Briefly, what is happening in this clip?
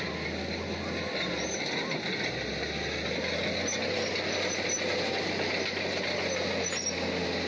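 Heavy diesel earthmoving machinery running steadily.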